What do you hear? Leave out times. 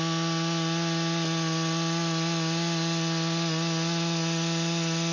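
Two-stroke Echo chainsaw revving up and running at full throttle, steady in pitch, as it cuts through a log with a chain whose teeth are filed to uneven lengths.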